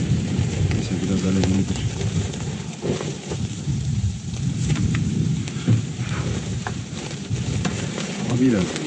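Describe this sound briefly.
Food sizzling over charcoal on a grill, a steady hiss with scattered small crackles and a few sharper clicks or knocks.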